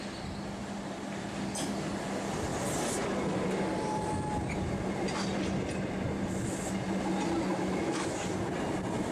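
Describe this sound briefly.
Comeng electric suburban train running through without stopping: a steady hum and the wheels clattering over the rails and points, louder as the carriages pass.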